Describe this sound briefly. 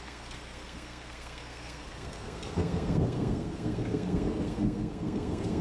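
Rolling thunder over steady rain.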